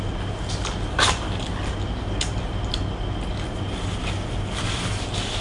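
A crunchy bite into the crispy coating of McDonald's Ayam Goreng extra spicy fried chicken about half a second in, then a few faint chewing clicks, over a steady low hum.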